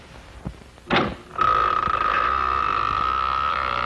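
A quiet opening with a short sharp burst of sound just after a second in, then a single high, steady tone from a horror trailer's soundtrack that starts about one and a half seconds in and holds.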